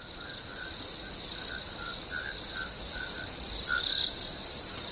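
Crickets chirping in a steady high trill, with short, lower chirps scattered irregularly through it.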